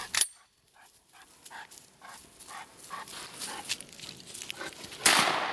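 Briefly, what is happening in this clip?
A dog moving and breathing close by.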